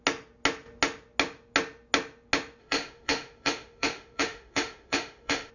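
Wooden mallet striking a silver spoon bowl on a steel stake in steady, even blows, nearly three a second, with a faint steady ring under the strikes, as the dented bowl is reformed.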